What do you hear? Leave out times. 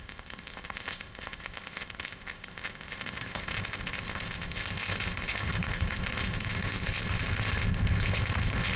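Wood bonfire crackling and popping in dense, irregular clicks over a low rumble.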